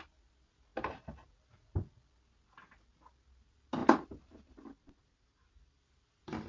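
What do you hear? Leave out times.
Bowls and plastic food containers being handled on a cabinet shelf: scattered knocks and light clatters, a few of them sharp.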